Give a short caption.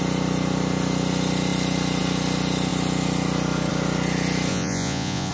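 An engine running steadily at idle, with an even, unbroken hum.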